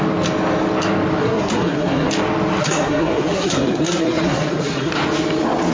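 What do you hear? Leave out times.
Cab of a 1988 Dover Impulse hydraulic elevator: a steady hum runs throughout while call buttons are clicked, and the car door slides shut.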